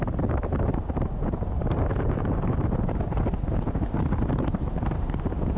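Wind buffeting the microphone, a loud steady rumble with constant gusty crackle.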